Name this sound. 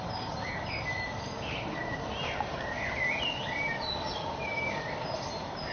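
songbird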